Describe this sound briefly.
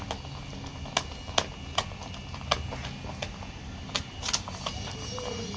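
Dog chewing a raw narrow-barred Spanish mackerel head, its teeth crunching through the bones in irregular clicks and snaps.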